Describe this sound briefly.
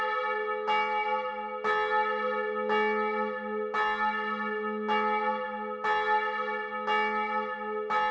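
A 92 cm bronze church bell, cast in 1985 by the Karlsruher Glockengießerei with strike note A-flat (as'), swinging and ringing in its tower.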